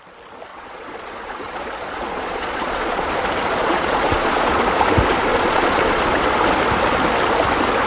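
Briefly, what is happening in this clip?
Steady rush of running water, as from a stream or waterfall.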